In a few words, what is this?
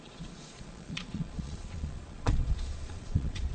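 rake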